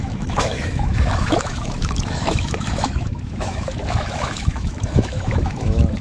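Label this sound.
water splashing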